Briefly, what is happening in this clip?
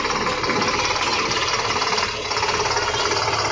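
Eicher 548 tractor's diesel engine running steadily.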